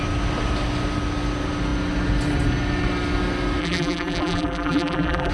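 Small boat's engine running steadily under way, a constant drone with a steady hum, mixed with the rush of wind and water.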